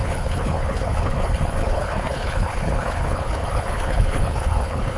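Fishing boat diesel engines running hard at speed: a loud, steady drone with a held hum-like tone, over the rush of water along the hulls.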